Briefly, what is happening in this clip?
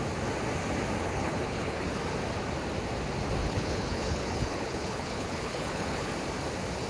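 Steady rush of ocean surf breaking along a sandy beach, with wind.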